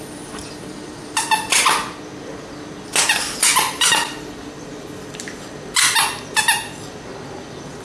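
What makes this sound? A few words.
squeaky toy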